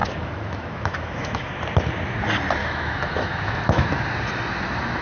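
Sharp thuds of a football being played on stone paving: two strong impacts about two seconds apart, the second the loudest, with lighter taps between over a steady low background hum.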